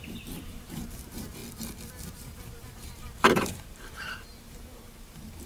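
Carving knife sawing through a roast joint on a wooden cutting board in faint, repeated strokes, with one sharp knock about three seconds in.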